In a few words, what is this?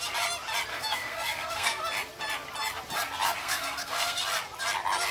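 flamingo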